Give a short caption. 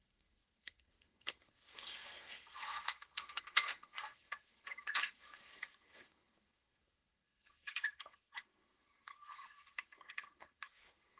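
Thin clear plastic sleeve and zip bag rustling and crinkling as they are handled, in two stretches, with scattered light taps and clicks.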